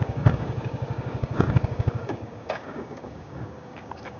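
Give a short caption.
Motor scooter engine idling with a rapid, even putter.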